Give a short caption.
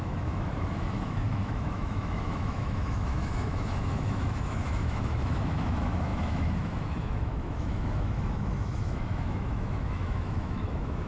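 Double-stack intermodal container train rolling past: the steady, loud, deep rumble of its well cars' steel wheels on the rails.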